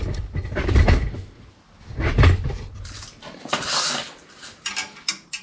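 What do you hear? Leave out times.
Metal tools and a steel bicycle frame being handled and shifted about on a cluttered workbench, with irregular clinks, clanks and knocks.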